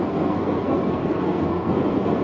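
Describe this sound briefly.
Steady engine and tyre noise heard from inside the cabin of a vehicle driving along a highway.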